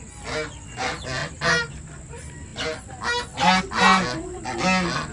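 Domestic geese honking repeatedly, about ten short honks in irregular clusters, the loudest around the middle.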